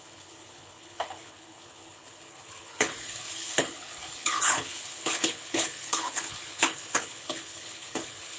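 A cooking utensil stirring chopped coriander into thick mashed baingan bharta in a kadai: one knock about a second in, then quick clacks and scrapes against the pan from about three seconds in, over a low frying sizzle.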